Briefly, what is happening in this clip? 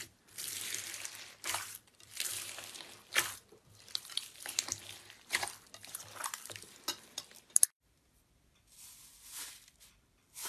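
Slime being pressed and squeezed by hand. First, clear blue slime packed with small beads gives dense, loud crackling and squelching.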